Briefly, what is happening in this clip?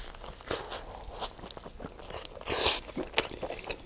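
A person biting into and chewing a Philly cheesesteak sandwich, with irregular soft, wet mouth clicks and smacks.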